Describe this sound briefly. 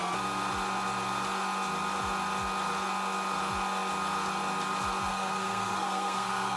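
Small metal lathe running, a steady motor and gear whine, while a carbide-insert tool turns down a metal bar.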